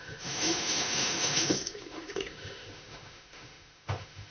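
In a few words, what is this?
water tap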